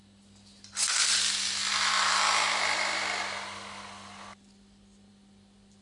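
A Valtryek Beyblade Burst top pulled from its launcher about half a second in, then spinning with a whirring that slowly fades on a tile floor. The spin cuts off suddenly when the top is picked up by hand.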